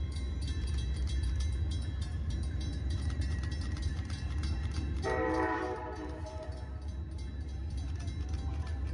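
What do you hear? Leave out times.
Amtrak diesel locomotive approaching a grade crossing.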